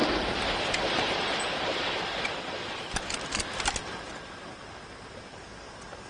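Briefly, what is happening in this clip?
Battle gunfire: volleys of rifle and machine-gun shots in quick clusters.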